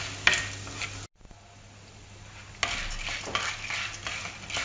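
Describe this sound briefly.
Wooden spatula stirring split roasted gram (pottukadalai) frying in ghee in a non-stick kadai: quick dry scraping and rattling strokes over a light sizzle, as the gram is roasted to golden.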